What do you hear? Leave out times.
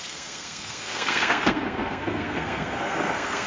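Heavy rain falling steadily throughout, with two peals of thunder.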